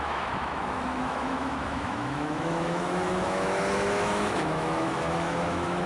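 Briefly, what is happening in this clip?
Modified Audi S3 8P's turbocharged 2.0-litre four-cylinder with a turbo-back, decat Milltek exhaust, accelerating hard in a tunnel.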